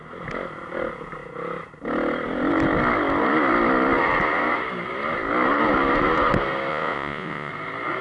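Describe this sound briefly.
2014 Honda CRF250 four-stroke single-cylinder motocross engine at race pace, revving up and down as the throttle is opened and shut through the bends.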